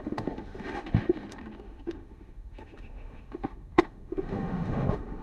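Scattered small clicks and knocks of cups, jars and lids being handled on a street vendor's cart, with one sharp click about four seconds in.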